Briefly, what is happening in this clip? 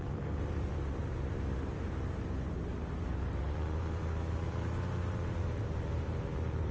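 Paramotor engine and propeller running in flight.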